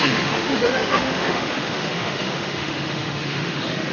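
Vehicle engine idling steadily, with voices fading out in the first second.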